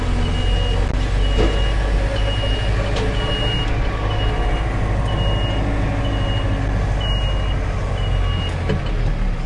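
John Deere compact tractor engine running as the tractor reverses down trailer ramps, its backup alarm beeping about once a second until the beeps stop near the end. A couple of faint knocks come through.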